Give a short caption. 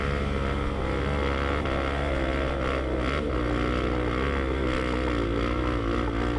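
Dirt bike engine running.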